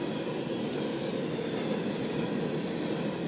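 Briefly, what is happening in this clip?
Long freight train rolling steadily through a level crossing, a continuous rumble of steel wheels on the rails, heard through the car's windshield.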